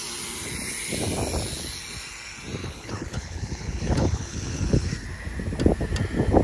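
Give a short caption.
Air hissing steadily out of an off-road truck tyre through an automatic tyre deflator as the tyre is aired down.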